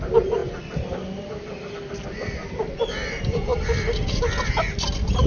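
Chickens clucking softly while pecking at the soil in a clay pot, with many short sharp taps. A few higher-pitched calls come in the second half, and a low rumble swells near the end.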